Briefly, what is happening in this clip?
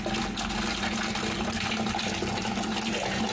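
Tap water pouring in a thin stream into a plastic bucket, a steady patter of small splashes over a low steady hum.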